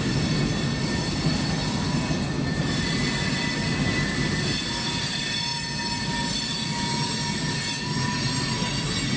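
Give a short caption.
Loaded freight cars rolling slowly past on steel rails, with a steady, high wheel squeal of several overlapping tones over the rumble of the wheels.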